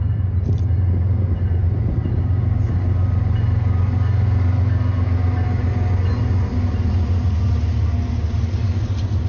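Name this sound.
diesel locomotive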